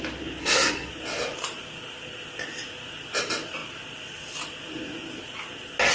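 Small scissors snipping through a fluffy sock: several faint, irregular snips, with one louder knock near the end.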